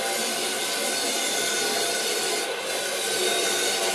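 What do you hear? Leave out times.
Band sawmill blade ripping lengthwise through a dry tree trunk, a steady sawing sound.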